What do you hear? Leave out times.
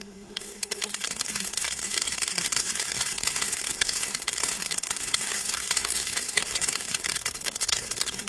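Dense sputtering crackle and hiss of dry lakebed mud melting into glass under a Fresnel lens's focused point of sunlight, throwing sparks, over a steady low hum.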